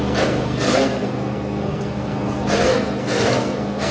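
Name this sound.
drill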